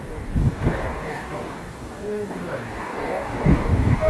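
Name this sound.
voices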